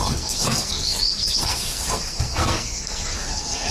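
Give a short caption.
Two dogs play-fighting over a ball, growling and grunting.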